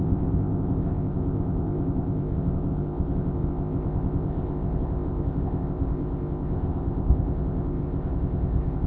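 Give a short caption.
Steady low rumble of road and engine noise inside a car's cabin at highway speed.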